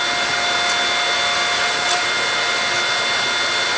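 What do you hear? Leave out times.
Washing machine wash motor, freshly restored after rust removal, running under power with a steady whine, dipping briefly a few times.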